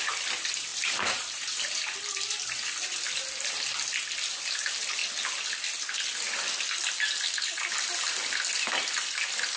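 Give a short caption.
Water running or pouring steadily, with small splashes and a few light knocks.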